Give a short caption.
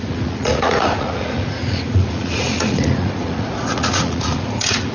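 Freezer frost being bitten and chewed.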